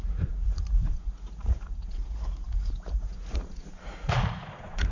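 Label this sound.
shotgun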